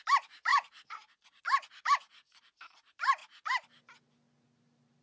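Small dog yapping: about seven sharp, high-pitched barks in quick groups of three, two and two, with fainter yips between, stopping a little past three and a half seconds in.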